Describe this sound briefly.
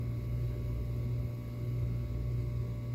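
Steady low hum with a few faint, steady higher tones above it; nothing else stands out.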